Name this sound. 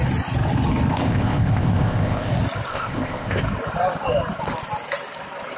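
motorcycle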